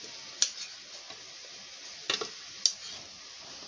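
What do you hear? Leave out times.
Chopped mango pieces dropped into a mixer-grinder jar, landing with a handful of short knocks against the jar.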